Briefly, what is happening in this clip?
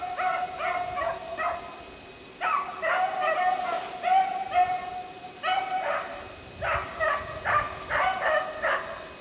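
Rabbit hounds baying in a near-continuous string of barks, broken by a few short pauses, as they run a rabbit's scent trail.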